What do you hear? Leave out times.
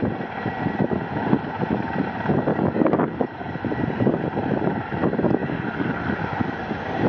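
Erickson S-64E Air-Crane heavy-lift helicopter hovering while it refills through its snorkel, its twin turbine engines and rotor running steadily with a constant whine. Gusty wind buffets the microphone.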